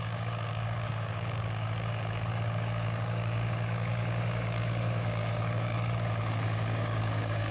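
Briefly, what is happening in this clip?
Diesel tractor engines, a New Holland and a Swaraj 855 FE, running steadily under load while pulling disc harrows through the soil.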